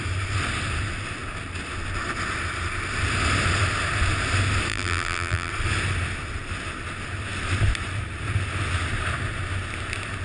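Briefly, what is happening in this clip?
Steady hiss and scrape of a ride sliding down groomed snow, with low wind rumble on the microphone and occasional sharp clicks.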